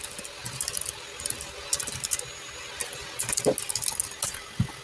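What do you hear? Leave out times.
Typing on a computer keyboard.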